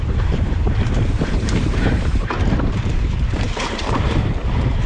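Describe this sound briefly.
Wind buffeting the microphone of a handlebar-mounted action camera as a mountain bike is ridden fast over a rough dirt trail, a steady low rumble with frequent rattles and clicks from the bike jolting over the ground.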